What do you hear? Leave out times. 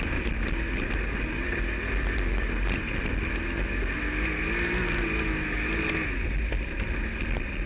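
Wingless dirt sprint car's engine heard onboard at racing speed.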